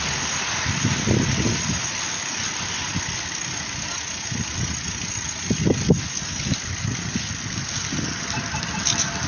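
Wind buffeting on the microphone of a camera carried while cycling: gusty low rumbles that swell and fade, loudest about a second in and again around six seconds, over a steady noise.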